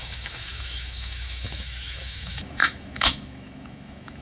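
Aluminium beer can opened by its pull tab: two sharp cracks about half a second apart, a little under three seconds in.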